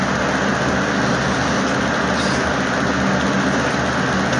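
Steady droning noise with a constant low hum, unbroken and even in level throughout.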